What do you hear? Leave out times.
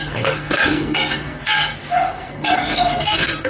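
A metal spoon scraping and tapping inside a stainless-steel mixer-grinder jar, knocking ground biscuit powder out into a bowl. It comes as irregular clusters of sharp clinks and scrapes, with short lulls between them.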